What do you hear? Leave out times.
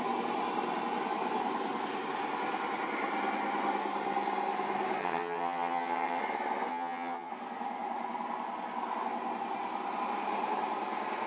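Radio-controlled scale model Scania truck driving, a steady engine-like drone that has no deep bass.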